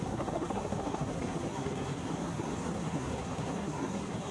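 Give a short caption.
Robinson R44 helicopter in steady cruise flight: continuous, unchanging rotor and engine noise.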